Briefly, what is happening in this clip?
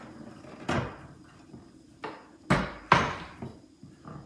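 Irregular knocks and clicks of metal parts of a roof-mounted bike rack being handled and fastened: the rear wheel holder and its bolts knocking against the rack's tray as a hex key works them. Several sharp knocks are spread unevenly, some with a short ring.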